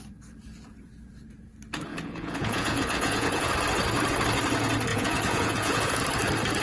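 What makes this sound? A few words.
sewing machine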